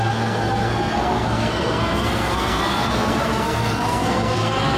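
New York City subway train running in the station: a steady rumble and low hum, with a faint motor whine that slowly rises in pitch.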